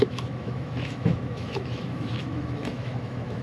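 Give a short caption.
A steady low engine hum, with a few sharp knocks and clatters over it.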